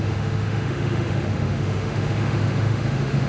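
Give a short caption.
Ford 7.3 Powerstroke turbo-diesel V8 running as the truck drives, heard from inside the cab.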